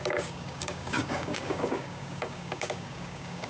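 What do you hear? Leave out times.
Small screwdriver turning out the bottom-case screws of a white 2010 MacBook: faint scattered clicks and light scrapes of the bit in the screw heads, over a low steady hum.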